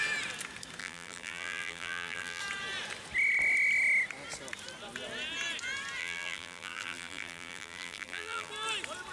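A single referee's whistle blast, a steady high tone about a second long, just under three and a half seconds in. Players shout and call across the field throughout.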